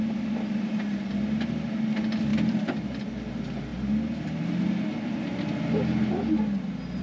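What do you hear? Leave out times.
Jeep Wrangler engine heard from inside the cab, crawling up slickrock at low speed. Its pitch rises and falls as the throttle is worked.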